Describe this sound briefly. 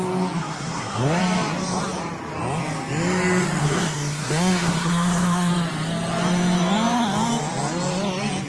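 Several radio-controlled 2WD Baja buggies racing together, their small engines revving up and down over and over as they accelerate and brake around the track.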